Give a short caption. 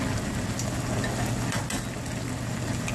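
Dishes and cutlery clinking.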